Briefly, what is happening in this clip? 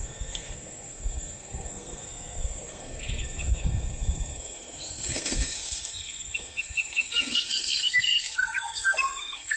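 Common starlings singing.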